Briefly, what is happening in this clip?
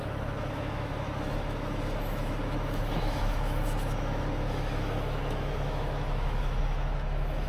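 A heavy rotator tow truck's diesel engine running steadily, driving the boom as it lifts the telehandler. A few light clicks and knocks from the rigging come through.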